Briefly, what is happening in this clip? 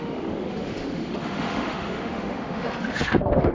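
Sea water surging and washing around a person on a rock reef.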